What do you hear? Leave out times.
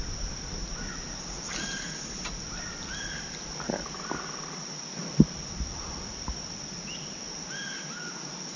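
Outdoor creek ambience from a fishing kayak.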